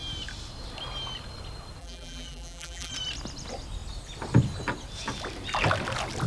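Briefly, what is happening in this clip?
River ambience from a drift boat.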